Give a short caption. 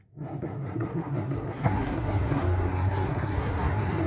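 Cummins 15-litre diesel in a Volvo VNL truck cold-starting.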